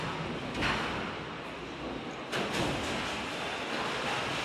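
Automated sheet-metal stamping press line running, with steady machinery noise and three heavy metallic thuds: one at the start, one just under a second in, and one at about two and a half seconds.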